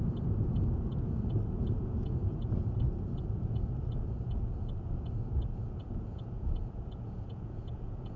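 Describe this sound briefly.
Car interior noise while driving.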